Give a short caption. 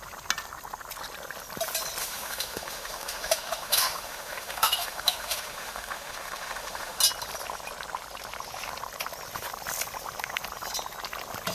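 Rohu fish curry gravy bubbling at a brisk boil in a pot over a clay stove.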